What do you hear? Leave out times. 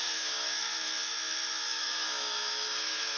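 Corded electric jigsaw cutting a notch into a wooden deck board, its motor running at a steady whine.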